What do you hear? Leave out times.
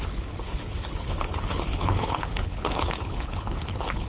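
Outdoor handheld ambience.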